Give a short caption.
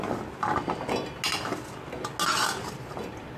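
Shallots, garlic cloves and ginger pieces dropped by hand into a stainless-steel mixer-grinder jar, knocking against the steel plate and jar: a string of sharp metallic clinks, each ringing briefly.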